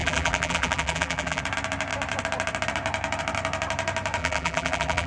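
Modified two-stroke racing chainsaw (a hot saw with an expansion-chamber exhaust) idling steadily with a rapid, even beat while being warmed up before the race.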